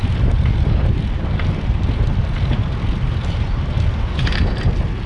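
Wind buffeting the microphone of a camera on a moving bicycle: a steady low rumble, with a few light clicks and rattles about four seconds in.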